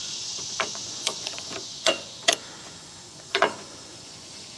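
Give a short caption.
Torque wrench on cylinder head bolts giving a dozen or so sharp clicks at uneven intervals, some in quick pairs. Each click marks a bolt reaching the wrench's 15 foot-pound setting during the first stage of torquing the head.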